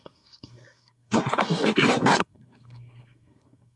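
Low steady electrical hum on the meeting's audio feed, broken about a second in by a loud, hissy, whisper-like burst of sound lasting about a second, with a few faint clicks near the start.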